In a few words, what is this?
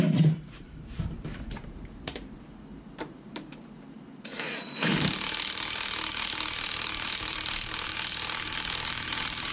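impact wrench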